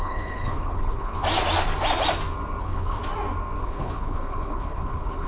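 Cordless drill-driver running briefly as it drives a screw into a ceiling-mounted camera base: a steady motor whine that stops about half a second in. A short burst of noise follows about a second in, then a few light clicks.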